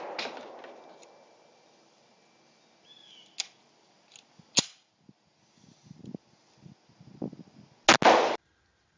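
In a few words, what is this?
pistol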